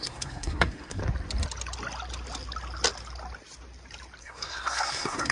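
Water splashing and trickling as a CTDO sensor probe on a fishing line is dragged at the surface beside a sailboat's hull, with scattered sharp clicks and a denser burst of splashing near the end.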